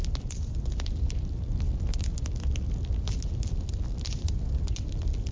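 Logs burning in a fireplace, the wood crackling with irregular sharp pops over a low steady rumble; one louder pop comes about three and a half seconds in.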